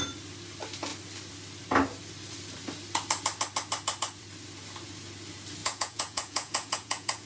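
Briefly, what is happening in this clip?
Steak sizzling steadily in a hot frying pan, with a few single knocks and clinks.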